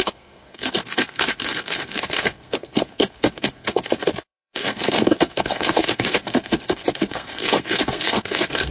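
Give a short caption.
Slime being poked, squeezed and kneaded by hand: dense rapid sticky clicks and pops, broken by a few short gaps.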